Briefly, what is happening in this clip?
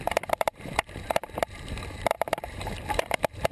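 Bicycle ride noise on a dirt trail, picked up by a bike-mounted action camera: a steady rumble with frequent irregular rattling clicks and knocks as the bike rolls over the rough surface.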